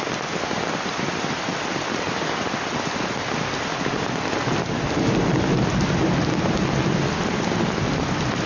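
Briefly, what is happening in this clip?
Heavy rain falling steadily and drumming on an umbrella held overhead.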